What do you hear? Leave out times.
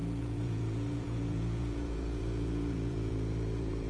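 Suzuki GSX-R600 inline-four sport bike engine under way, revving up and falling back repeatedly as the rider works the throttle and gears.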